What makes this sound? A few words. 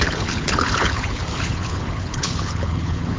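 river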